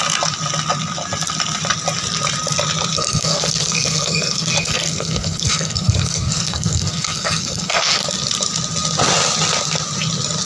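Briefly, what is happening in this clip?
A few sharp taps.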